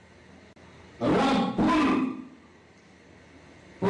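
A man's voice in one loud, drawn-out shout of about a second, with a brief break in the middle, set between quiet pauses.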